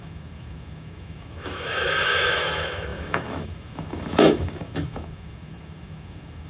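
A long breathy exhale close to the microphone, then a light click and, about a second later, a sharp, louder knock or clap followed by a few faint ticks.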